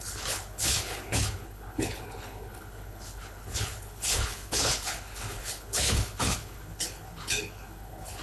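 Kitchen work: irregular knocks, clinks and clatters of dishes, utensils and cupboard or drawer doors being handled, with a louder cluster about six seconds in.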